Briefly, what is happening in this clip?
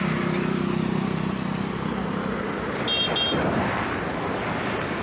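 Road traffic running past, its drone building and passing close.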